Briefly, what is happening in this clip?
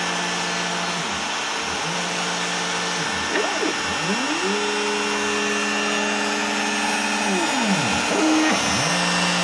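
Bosch Colt trim router running steadily with a 1/32-inch single-flute bit, cutting foam board on an OX CNC machine. Over it the machine's stepper motors hum in pitched tones that rise, hold and fall as the axes speed up, travel and slow down between moves.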